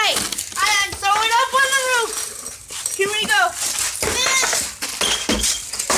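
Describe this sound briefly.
High-pitched wordless voices, several drawn-out squeals or calls that rise and fall.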